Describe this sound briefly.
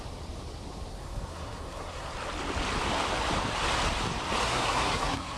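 Ocean surf breaking and rushing up the beach, with wind buffeting the microphone.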